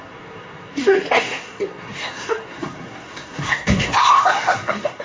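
People laughing in a small room, starting about half a second in and growing louder near the end.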